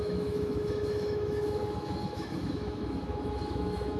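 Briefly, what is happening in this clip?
Ship's steering gear machinery running in the steering gear room: a steady mechanical hum and rumble, with a whining tone that comes in and drops out several times.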